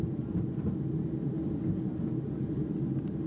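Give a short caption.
Steady low rumble inside the cabin of a Boeing 747-8 Intercontinental taxiing, its GE GEnx-2B engines running at taxi power and heard through the cabin wall at a window seat over the wing.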